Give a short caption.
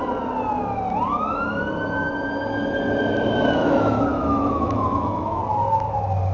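Fire engine siren wailing.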